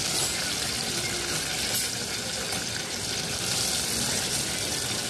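Breaded chicken wings deep-frying in a pot of hot oil: a steady sizzling hiss, with a single brief click about one and a half seconds in.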